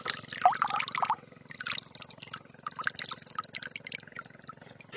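A hooked fish splashing at the surface as it is pulled from the water on the line, loudest in the first second and a half, followed by scattered drips and small splashes.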